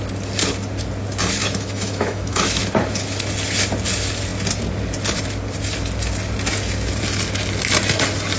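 Plastic wrapping and packing tape crinkling and tearing in irregular rustles as they are pulled off the top of a shipping box, with a few louder sharp snaps, one about two and a half seconds in and several near the end.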